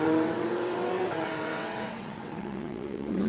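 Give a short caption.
Porsche 911 Cabriolet's flat-six accelerating hard up through the gears, its note rising in pitch and dropping back at each of several upshifts.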